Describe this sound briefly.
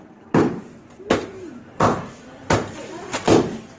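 Wooden washing paddle (thapi) beating wet laundry on a stone slab in hand-washing.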